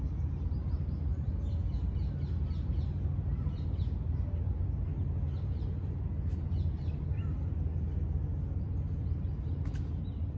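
Small birds chirping in short quick series of high notes, over a steady low rumble of distant city traffic.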